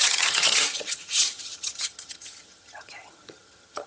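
Playing cards being shuffled in the hands for about a second, followed by a sharp card snap and fainter sliding and tapping as cards are set down on a wooden table.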